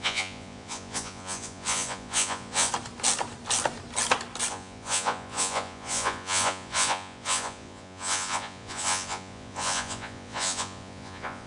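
Hand ratchet wrench clicking in short uneven runs, about three clicks a second, as a socket tightens the mounting bolt of a new coolant reservoir.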